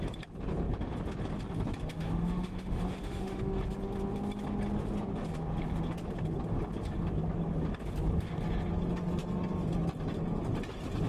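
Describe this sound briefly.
2004 Subaru Impreza WRX STI rally car at speed on gravel, heard from inside the cabin: its turbocharged flat-four engine rises and falls in pitch as the driver works the throttle and gears, over a steady rumble of gravel and road noise through the body.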